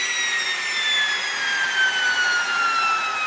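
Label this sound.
table saw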